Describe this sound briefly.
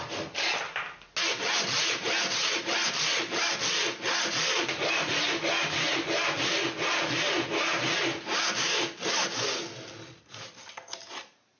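Japanese pull saw cutting across a bundle of thin wooden kumiko strips in quick, even strokes, the teeth rasping through the wood.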